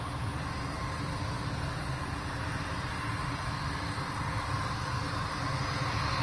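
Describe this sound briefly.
Airbus A320-family jet airliner engines on approach: a steady rumble with a faint whine.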